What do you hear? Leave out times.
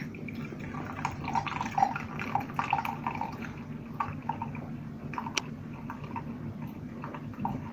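Fruit tea pouring from a stainless steel pot through a tea strainer into a large glass: a soft, faint trickle of liquid, with a few light clinks.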